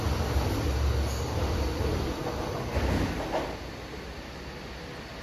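MTR M-train electric multiple unit pulling out of the platform: a loud low rumble from the moving cars that fades about three and a half seconds in as the last car passes and draws away.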